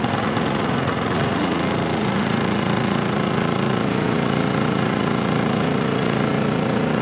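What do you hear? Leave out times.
Titan 62 cc two-stroke gasoline engine of a giant-scale RC plane, fitted with a Chinese ignition, running on a ground test run.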